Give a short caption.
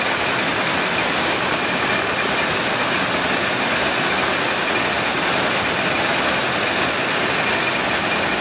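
Rans Coyote ultralight's engine and propeller running steadily with wind noise, heard inside the cockpit on the approach to land.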